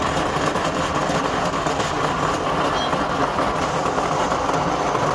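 Drill press running steadily, its bit cutting into a steel gear held by hand.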